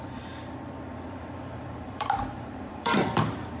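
Stainless steel kitchen pans and utensils being handled on a counter: one sharp clink a little past two seconds in, then a louder clatter of metal about three seconds in.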